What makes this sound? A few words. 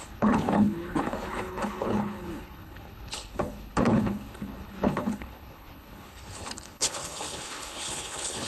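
cow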